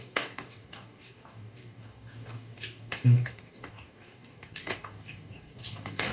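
A person chewing a mouthful of pork soup: scattered wet mouth clicks, with one short, louder low sound about halfway through.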